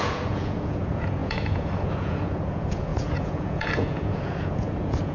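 A brief burst from a cordless driver turning a socket on a bolt of a tractor's cast-iron hydraulic top cover, then a few faint scattered metallic clicks and clinks of tools and parts, with a small cluster a little before four seconds in.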